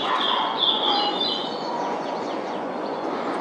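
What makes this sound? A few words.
bird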